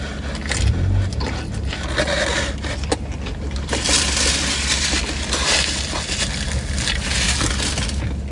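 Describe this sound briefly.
Close-up eating sounds: biting into and chewing a chicken teriyaki sub while its paper wrapper crinkles and rustles.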